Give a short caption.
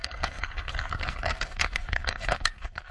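Metal dog tags and a leash clip jingling and clicking rapidly on the collar of a trotting small dog, with rattling from a camera harness on its back. Steady road traffic noise runs underneath.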